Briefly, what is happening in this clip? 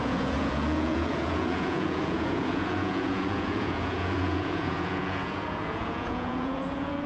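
Superbike racing motorcycles' engines running at high revs together, a loud, dense engine noise.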